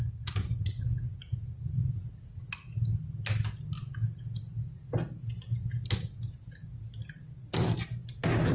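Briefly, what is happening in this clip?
Snap-off utility knife blade cutting into a bar of soap.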